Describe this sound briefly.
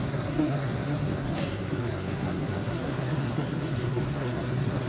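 Steady loud drone of running machinery in a ship's engine room, with a low hum and a few short clicks scattered through it.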